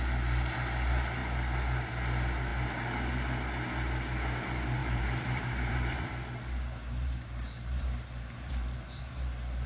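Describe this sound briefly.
Steady rushing of a tall fountain jet spraying and falling back onto a pond, with wind rumbling on the microphone.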